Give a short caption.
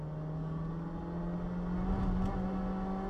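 Subaru Vivio's 658 cc four-cylinder engine heard from inside the cabin, running hard at racing speed.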